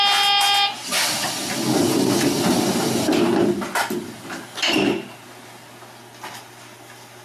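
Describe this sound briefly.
A train standing at a station.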